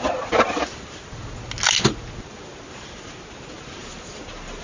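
Plastic toy blister packaging being handled: light crinkling in the first second, then one loud, short plastic crackle with a click about two seconds in.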